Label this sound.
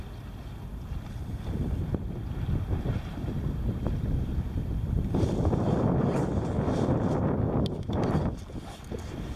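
wind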